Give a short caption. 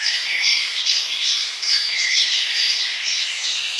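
A busy chorus of small birds chirping and twittering, high-pitched and near-continuous, thinning briefly a few times.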